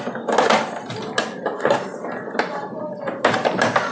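Irregular clicks, taps and knocks of hard plastic parts being handled and fitted inside an opened RO water purifier's housing, about a dozen of varying loudness.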